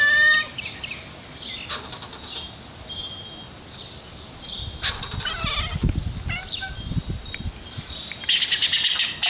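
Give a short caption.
A squirrel chattering its scolding alarm call.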